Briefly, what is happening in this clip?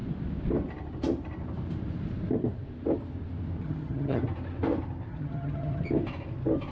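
Alpine coaster sled running on its steel track.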